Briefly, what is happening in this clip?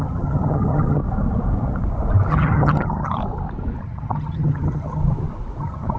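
Underwater rumble and rush of moving water picked up by an action camera in its waterproof housing, stirred by a snorkeler's swimming movements.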